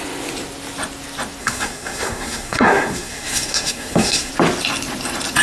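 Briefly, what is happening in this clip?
Metal spoon and fork clinking and scraping against a ceramic plate while flour is mixed into a dough.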